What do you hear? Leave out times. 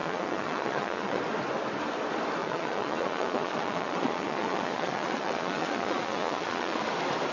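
Creek water rushing steadily, an even hiss with no break or rhythm.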